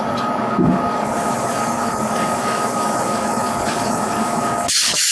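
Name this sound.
pressurised spray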